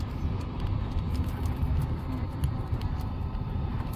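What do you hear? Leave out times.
Steady low engine rumble with a faint steady hum above it and a few light clicks.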